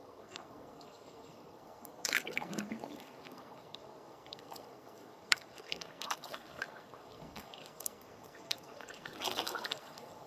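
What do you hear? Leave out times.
Canoe paddle strokes in calm river water.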